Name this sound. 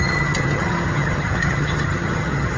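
hand tool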